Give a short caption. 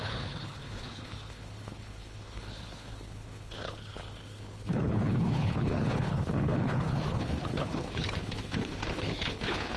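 Artillery shell explosions on an old film soundtrack.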